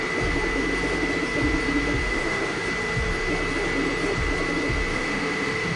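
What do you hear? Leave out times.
Elegoo FDM 3D printer mid-print.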